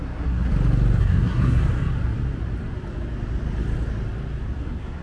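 Street traffic: a motor vehicle's engine passes close by, loudest about a second in and then slowly fading, over a steady traffic rumble.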